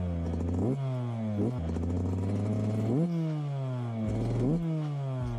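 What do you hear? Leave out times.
Yamaha two-stroke dirt bike revving in place: about seven sharp throttle blips, each rising quickly in pitch and falling back to idle.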